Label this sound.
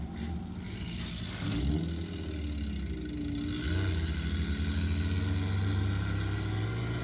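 jeep engine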